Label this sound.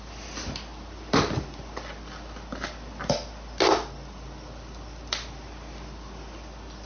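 slime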